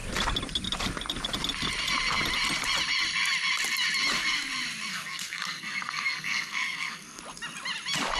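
Birds calling: many short squawking calls repeat and overlap, with a brief lull a little past the middle.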